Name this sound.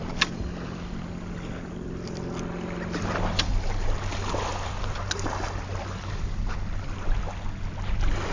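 surf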